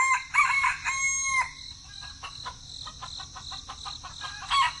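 A rooster crowing once, then a run of short clucking notes and a brief call near the end, over a steady high chirping of crickets.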